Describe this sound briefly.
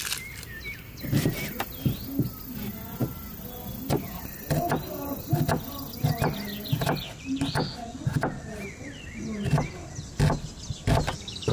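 A knife slicing a red onion on a wooden cutting board.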